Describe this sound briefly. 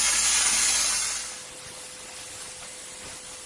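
EZ-Pro texture spray gun spraying drywall texture.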